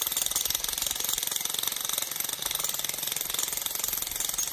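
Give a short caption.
Jackhammer hammering into rocky ground, running almost without pause.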